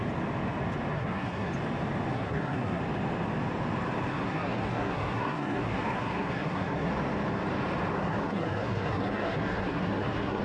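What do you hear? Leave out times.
Cessna 208 Caravan floatplane's PT6A turboprop at takeoff power through the takeoff roll, lift-off and climb-out.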